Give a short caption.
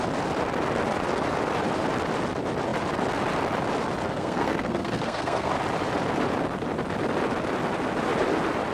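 Wind buffeting the microphone and water rushing past a motorboat under way, cut into several short stretches.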